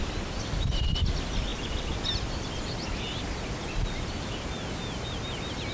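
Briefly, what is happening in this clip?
Several songbirds singing and chirping.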